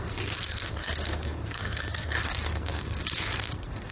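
Foil wrapper of a 2023 Bowman Chrome Hobby baseball card pack crinkling in the hands as it is handled and opened: an irregular run of small crackles.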